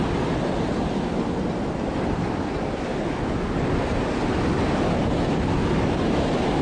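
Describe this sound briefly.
Ocean surf breaking and washing up on a sandy beach, swelling gently now and then, with wind rumbling on the microphone.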